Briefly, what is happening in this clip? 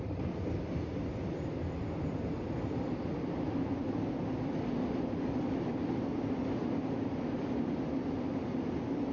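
Electric metro trains of São Paulo's Line 3 running through the station.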